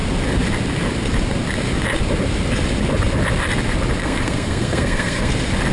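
Footsteps on a sandy path, heard as a few faint irregular scuffs, over a low wind rumble on the microphone.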